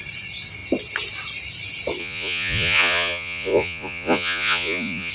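Night insect chorus, crickets chirring steadily, with a few short faint clicks scattered through it.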